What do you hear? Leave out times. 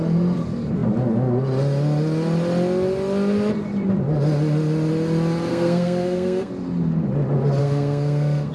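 Subaru WRX STI's turbocharged flat-four with an aftermarket exhaust, heard from inside the cabin as the car accelerates hard.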